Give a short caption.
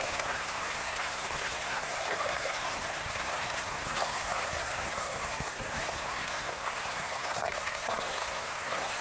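A shallow mountain stream babbling steadily over stones.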